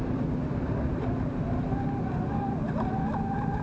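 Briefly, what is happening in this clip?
Wind and choppy water at the microphone, with the distant whine of a Pro Boat Zelos twin RC catamaran's two electric motors running at speed.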